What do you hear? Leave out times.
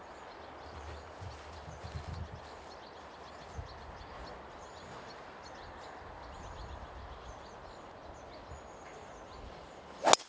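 Golf driver striking a ball off the tee.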